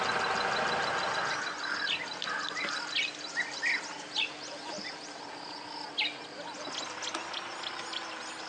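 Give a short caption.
Outdoor bush ambience with birds chirping.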